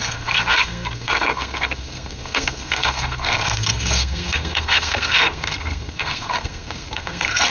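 Paracord strands rubbing and sliding against each other and the fingers as a cobra weave knot is worked tight, with scattered small clicks and scratches.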